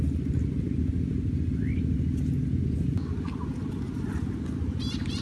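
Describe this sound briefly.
Water sloshing and water-hyacinth leaves rustling as a person wades through a weed-choked canal, over a steady low rumble.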